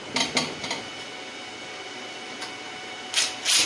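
Cordless impact driver on the bolts of a vintage Ski-Doo Rotax two-stroke engine: a few light metallic clicks, then two short bursts from the driver near the end.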